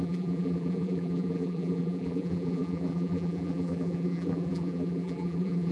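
Steady cabin noise of an Airbus airliner in flight, engines and airflow heard from inside the cabin over the wing, with a constant hum and a steady tone above it. A short voice comes in at the very end.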